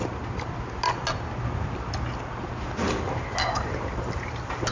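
Soju poured from a glass bottle into a small shot glass a few seconds in. Before it come a few sharp clicks, the loudest about a second in.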